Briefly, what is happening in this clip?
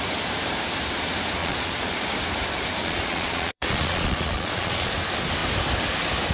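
A waterfall about 50 m high plunging into its pool: a steady, loud rush of falling water.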